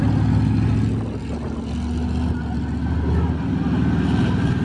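Monster truck engine running with a deep, steady note as the truck tows a crushed car on a chain; the engine eases off about a second in and picks up again a couple of seconds later.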